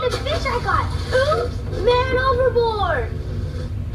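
High-pitched children's voices talking and calling out, with rising and falling pitch; the words are not clear.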